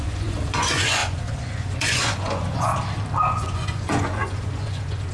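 A flat metal spatula stirring and scraping sliced vegetables in an iron kadhai, with irregular scrapes and knocks against the pan and one sharp knock about three and a half seconds in, over the sizzle of the frying.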